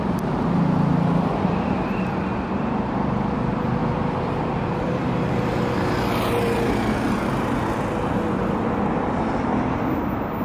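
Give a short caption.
Steady city road traffic: a continuous wash of cars and other vehicles running by.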